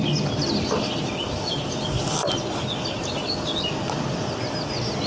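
Chef's knife slicing peeled ginger into long strips on a bamboo cutting board, with one sharp knock of the blade on the board almost two and a half seconds in and a couple of fainter taps. Small birds chirp faintly in the background.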